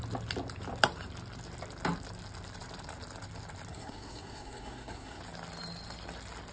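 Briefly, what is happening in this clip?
Steel spoon stirring sweet potato masala in a kadai, clacking and scraping against the pan, over a faint steady simmer as the gravy cooks down on a low flame.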